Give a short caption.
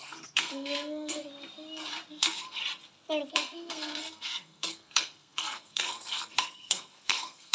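Metal ladle scraping and clinking against an aluminium kadai as peanuts are stirred and tossed in hot oil.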